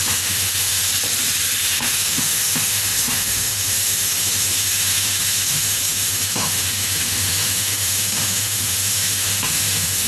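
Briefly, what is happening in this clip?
Carrots and French beans sizzling steadily in a hot frying pan as they are stir-fried, with occasional short scrapes and taps of the spatula against the pan.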